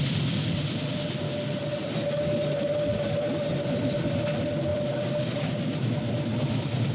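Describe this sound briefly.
Narrow-gauge electric train running along the track, heard from an open window of the moving carriage: a steady rumble of wheels on rails.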